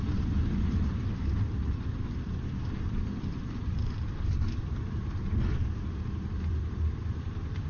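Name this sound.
bus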